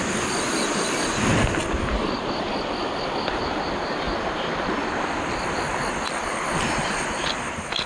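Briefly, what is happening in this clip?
Steady outdoor background with insects buzzing in high, evenly pulsing tones. Scattered sharp clicks throughout.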